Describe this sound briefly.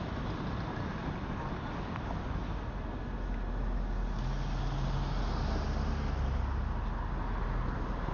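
City street traffic: steady road noise.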